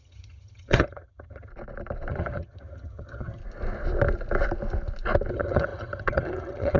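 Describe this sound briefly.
Underwater: faint crackle and small clicks.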